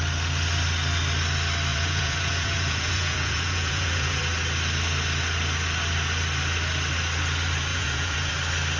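Car engine idling steadily with the air conditioning compressor running during an R134a refrigerant recharge: a constant low hum with an even hiss over it.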